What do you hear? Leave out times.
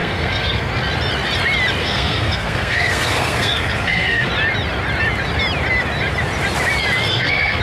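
A flock of geese honking and calling continuously, many overlapping short calls, over a steady low rush of background water or wind.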